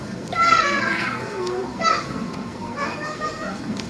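A child's high-pitched voice calling out, a loud falling cry about half a second in and a shorter one about two seconds in, over the murmur of other voices in the street.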